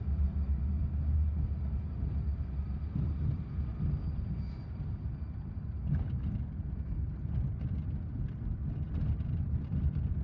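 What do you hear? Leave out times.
Steady low road rumble of a car driving, heard from inside the cabin, with a few faint thin high tones over it and an occasional brief knock.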